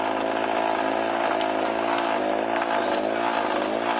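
Fishing boat's engine running steadily, with a few light clicks and knocks from handling the catch on deck.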